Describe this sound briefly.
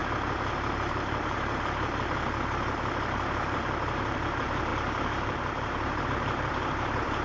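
Peterbilt semi truck's Caterpillar diesel engine started by a Viper 5902 remote starter.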